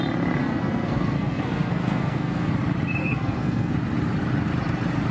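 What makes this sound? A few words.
road traffic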